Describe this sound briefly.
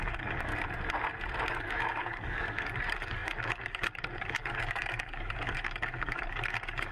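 Mountain bike descending fast over gravel and dirt trail, heard from a camera mounted on the front fork: steady tyre rumble and wind on the microphone, with a constant rattle of clicks and knocks from the bike and loose stones.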